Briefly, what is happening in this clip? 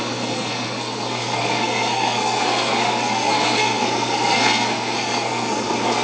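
CatGenie self-washing litter box running its cleaning cycle.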